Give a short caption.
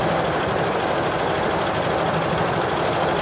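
Richpeace flat embroidery machine with coiling/cording heads stitching at speed.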